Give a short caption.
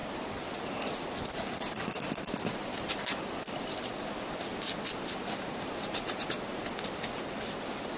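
Small metal bicycle hub parts and hand tools clicking and tapping as they are handled.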